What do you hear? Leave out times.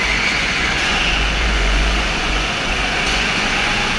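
Go-kart engines running at race pace on an indoor track, their pitch rising and falling as the karts accelerate and brake. There are a couple of sharp knocks.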